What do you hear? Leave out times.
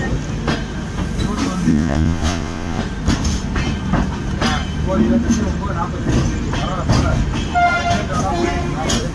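Passenger train rolling through a station yard, heard from inside the coach: a steady rumble of wheels on rails, broken by irregular clacks and knocks as the wheels run over the track.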